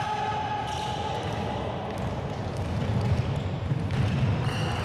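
Basketball game sounds in a large echoing gym: the ball bouncing on the hardwood court and sneakers squeaking. A held tone lasts about a second and a half at the start.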